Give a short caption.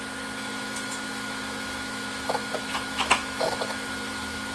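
Four WD Black 4 TB hard drives (WD4004FZWX) spinning with a steady hum, overlaid by irregular clicking and chattering as their heads seek.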